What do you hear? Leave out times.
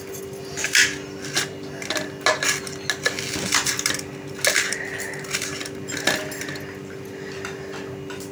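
A knife chopping onion in a stainless steel plate.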